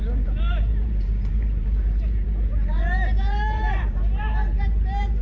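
Voices shouting loudly at a track race, with a few calls near the start and a run of long, high-pitched shouts from about halfway through, over a steady low rumble.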